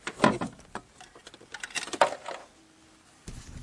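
Hands working the car's amplifier loose from under the carpet: irregular clicks, scrapes and rustles of metal, plastic and carpet, with a low rumble near the end.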